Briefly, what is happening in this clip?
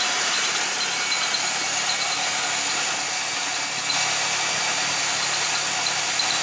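Heavy-duty corded drill with spade and side handles running under load, boring into a metal part held in a vise: a steady motor drone and grinding with a thin high whine that comes and goes.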